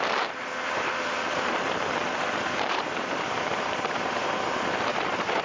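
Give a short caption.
Mercury 90 hp outboard motor running steadily at speed while towing a water skier, under the rush of wind and the churning wake.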